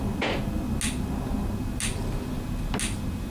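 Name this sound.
pump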